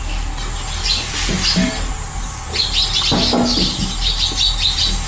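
Small birds chirping faintly, with a quick run of short high chirps in the second half. Two brief low sounds stand out about one and a half and three seconds in.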